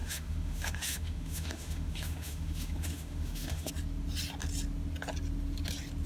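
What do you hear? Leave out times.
Stack of Digimon trading cards flicked through one at a time in the hands.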